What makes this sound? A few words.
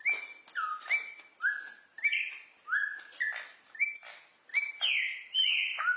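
songbird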